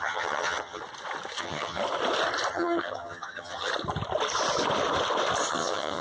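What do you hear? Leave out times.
Water splashing and churning as a child swims and kicks in a small above-ground frame pool. The splashes are irregular.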